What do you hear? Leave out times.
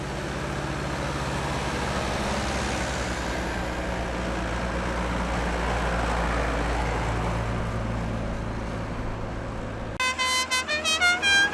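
Tractor engines running steadily as the tractors travel, the sound changing abruptly a few times.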